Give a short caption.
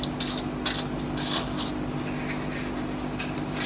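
A metal spoon scraping and clinking in a mixing bowl as cupcake batter is stirred, together with light clatter of paper cupcake liners being set into a metal muffin tin.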